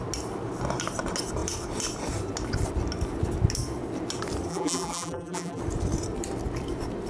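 Bamboo chopsticks clicking and scraping against a bowl in quick, irregular taps as the last of a meal is shovelled from the bowl into the mouth.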